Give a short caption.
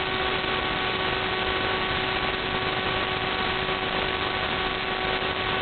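Steady static hiss with a constant electrical hum, unchanging throughout: the noise on the audio channel of an analog FPV video recording.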